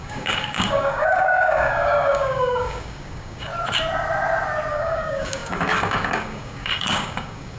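A rooster crows twice, each crow about two seconds long and dropping in pitch at the end. Sharp knocks of a crinkle-cut knife against a cutting board come before and after the crows, the loudest near the end.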